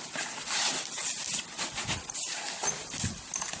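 Fabric of a padded nylon travel bag rustling as a small trailer wheel is pushed into its top compartment, with a few sharp knocks and dull thumps in the second half.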